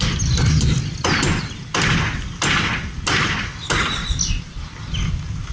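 Boiled eggs being cracked, sharp knocks of eggshells tapped against the ground, one about every half second to second. A bird chirps faintly near the end.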